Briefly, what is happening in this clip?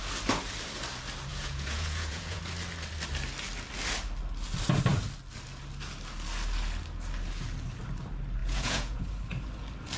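Clear plastic bag crinkling and rustling as it is handled, with sharp crackles now and then, over a low rumble.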